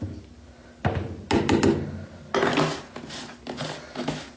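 Irregular knocks and thunks from handling a large plastic laundry detergent jug at a washing machine, the loudest cluster about one and a half seconds in.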